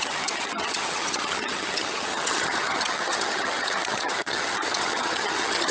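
Steady rushing of a swollen, fast-flowing river, with a few scattered light clicks and taps.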